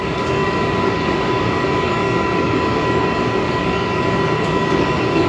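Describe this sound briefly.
R142A subway car pulling out and running through the tunnel: wheels rumbling and clattering on the rails.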